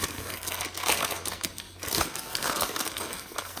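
Plastic packaging bag crinkling and rustling in irregular bursts as it is opened by hand and the spacer tubing is pulled out.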